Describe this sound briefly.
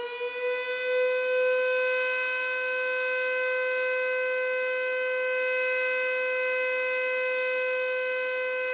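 Elektror S4 (A) electromechanical siren sounding the fire-alarm signal. It holds its high tone of about 510 Hz.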